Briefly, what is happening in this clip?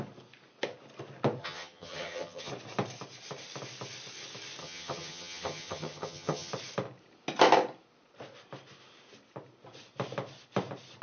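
Wet scrubbing of a small lawn mower engine's cylinder head with a metal-bristled brush in a tub of degreaser.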